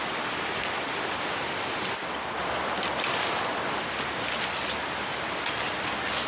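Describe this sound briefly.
Camping gear being unpacked and set down by hand: a few sharp clicks and knocks spread through.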